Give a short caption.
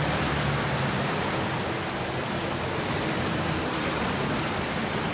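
A river in major flood, its brown water rushing in a steady roar.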